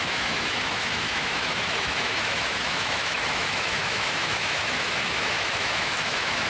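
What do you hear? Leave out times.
Steady rain falling on wet paving slabs and garden plants, an even hiss with faint scattered ticks of single drops.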